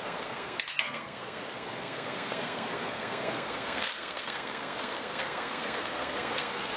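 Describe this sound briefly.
Steady sizzling hiss of hot oil frying food, with a few light clicks and clinks.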